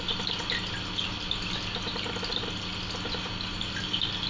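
Water trickling and dripping over a steady low hum, from a running aquarium, with faint small ticks in the trickle.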